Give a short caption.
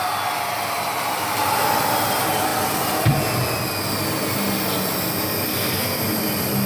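Plunge router cutting a housing into a timber beam, its motor running loud with a whine whose pitch sags as the bit takes load.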